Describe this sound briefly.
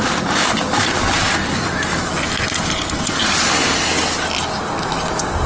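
A hand rummaging under a car seat, scraping and rustling over the carpet, with a few sharp crinkles from a crumpled foil condom wrapper.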